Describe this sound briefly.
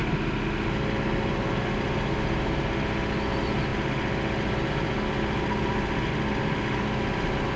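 John Deere compact tractor's diesel engine running steadily as it drives with a load on its front-loader forks.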